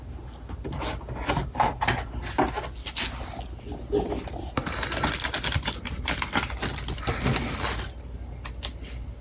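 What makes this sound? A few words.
card pack wrapper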